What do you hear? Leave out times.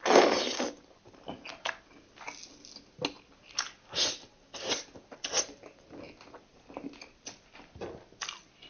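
A person chewing and smacking on tender boiled beef rib meat eaten by hand, a run of irregular mouth clicks and smacks.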